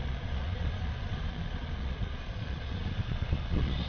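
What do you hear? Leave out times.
Diesel engines of Caterpillar hydraulic excavators running as one digs dirt and swings to load it into a dump truck: a steady low rumble.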